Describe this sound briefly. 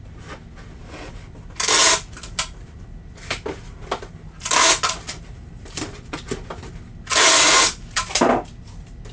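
Packing a cardboard shipping box: scattered taps, clicks and rustles of the box being handled, with four short, loud ripping bursts of packing tape being pulled and torn.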